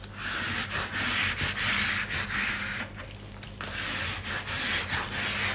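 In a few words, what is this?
hand rubbing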